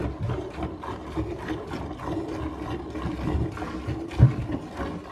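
Hand milking a cow into a stainless steel pail: a rhythmic series of short squirts of milk striking the pail and the milk already in it. A low thump about four and a half seconds in is the loudest sound.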